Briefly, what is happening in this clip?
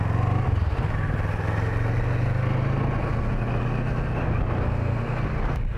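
Motorcycle engine running on the move, a steady fast even beat.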